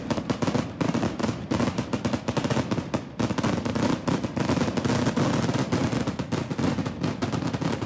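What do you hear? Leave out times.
Fireworks barrage.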